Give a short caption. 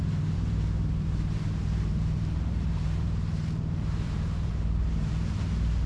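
A motorboat's twin engines running steadily under way, a constant low drone, with wind and water rushing past the hull.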